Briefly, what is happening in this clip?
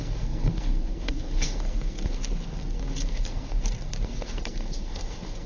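Thin bamboo strips clicking and rustling as they are bent, woven and lashed onto a bamboo-pole frame by hand.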